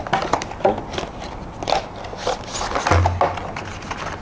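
Product packaging being handled and opened, a clear plastic sleeve and a cardboard box: irregular sharp clicks and crinkles, a few seconds apart.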